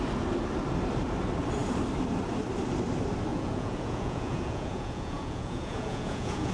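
A DF11 diesel locomotive going by, then its train of passenger coaches rolling past: a loud, steady rumble of wheels on rail with clicking over the rail joints. It eases off slightly in the second half.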